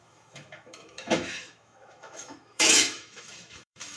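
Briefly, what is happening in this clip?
A metal spatula, a non-stick frying pan and a steel plate clattering and scraping on a gas stove as slices of bread are flipped and moved between them.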